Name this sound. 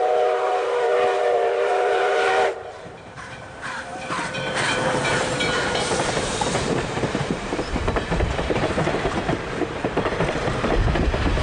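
steam locomotive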